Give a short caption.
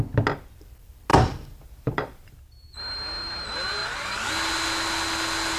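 Several sharp taps of a hammer on a punch, marking the metal mirror back plate.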